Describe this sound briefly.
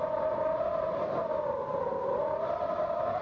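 An eerie wailing tone under the opening titles, wavering and gliding up and down in pitch.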